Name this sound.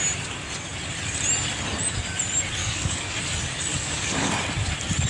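outdoor ambience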